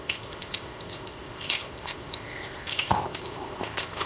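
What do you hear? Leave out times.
Light clicks and taps of kitchen utensils against containers, scattered through.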